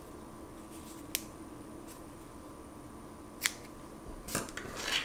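Small scissors snipping cotton yarn tails: two sharp snips about two seconds apart, then a brief rustle as the crocheted fabric is handled.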